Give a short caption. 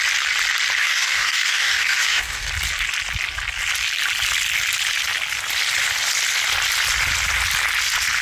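Chicken leg quarters frying in hot oil in a grill pan.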